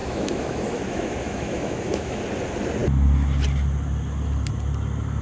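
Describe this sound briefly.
Water rushing over a concrete spillway, a steady hiss.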